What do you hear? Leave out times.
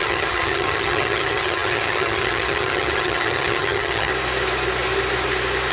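Ninja food processor motor running at a steady high speed, blending garlic scapes, herbs and oil into pesto.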